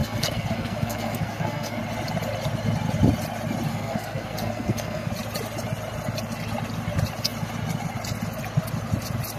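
Farm tractor's diesel engine running steadily under load while it pulls a levee-building machine through wet paddy soil, with scattered short clicks over the engine hum.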